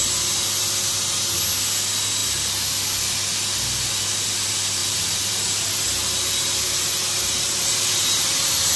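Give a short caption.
Electric air pump running steadily, blowing air through a hose into the PVC tube of an inflatable boat.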